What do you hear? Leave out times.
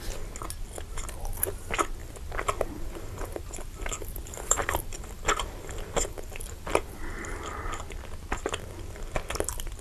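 A person chewing soft ravioli close to the microphone, with many short, wet mouth clicks and smacks.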